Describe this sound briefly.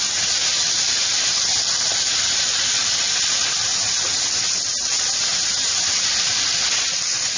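Sliced sausages, onion and tomato sizzling steadily in oil in a nonstick frying pan, stirred now and then with a spatula.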